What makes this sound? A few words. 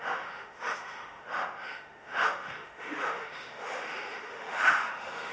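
breathing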